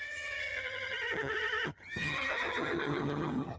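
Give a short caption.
Horses neighing.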